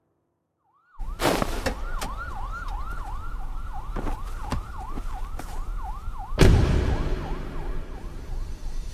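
Silent for about two seconds, then an emergency-vehicle siren in a fast yelp, sweeping up and down about three times a second over a low rumble. Several sharp knocks come through it, with one loud thud about six seconds in, and the siren fades out near the end.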